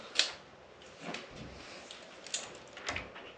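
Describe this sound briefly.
Scattered light clicks, taps and rustles of hand handling, about a dozen spread unevenly.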